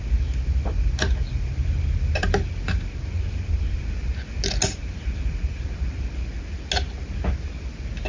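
Sparse small clicks and taps of metal model-kit wheel parts being picked up with metal tweezers and set down on a wooden table, with one sharper click about five seconds in, over faint room hum.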